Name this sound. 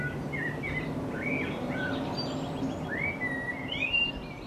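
bird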